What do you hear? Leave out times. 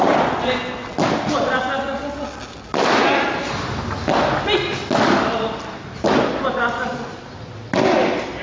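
Padel rally.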